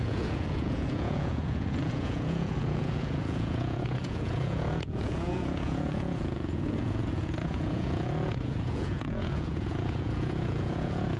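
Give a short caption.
Dirt bike engine revving up and down over and over as it is ridden hard off-road, heard close on a GoPro, over a constant low rumble.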